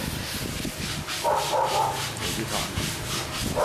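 Sandpaper rubbing back and forth on wood in quick, even strokes, about four a second. A dog makes a short call about one and a half seconds in.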